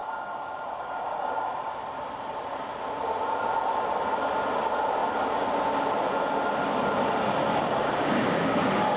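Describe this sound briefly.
Freight train of tank wagons passing close at speed: a steady rumble and clatter of wagon wheels over the rails.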